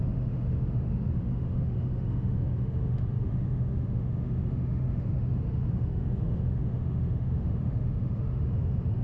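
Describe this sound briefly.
Cabin noise inside an Embraer ERJ-145 from its two rear-mounted Rolls-Royce AE3007 turbofans: a loud, steady rumble with faint rattles.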